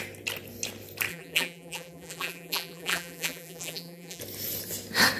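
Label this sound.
clicks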